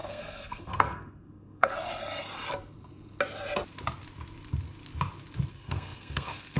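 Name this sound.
frying pan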